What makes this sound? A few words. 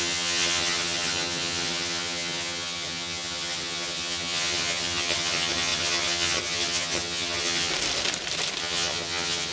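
rain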